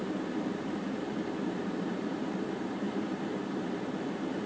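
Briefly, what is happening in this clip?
Steady hum inside a parked car's cabin, typical of the car sitting at idle with its air conditioning blowing.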